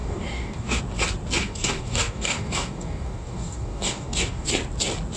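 A flint blade slicing through the connective tissue between a red deer's hide and muscle as the hide is skinned off: quick, short cutting strokes, about four or five a second, in two runs with a short pause between.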